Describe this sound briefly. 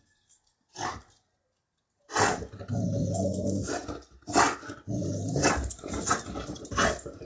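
Boxer dog growling in low rumbling stretches with scattered short yips and barks, breaking into a rapid run of about ten loud barks late on.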